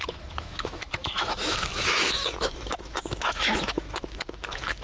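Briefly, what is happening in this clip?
A man eating roasted pig leg close to the microphone: rapid, wet lip smacking and chewing throughout.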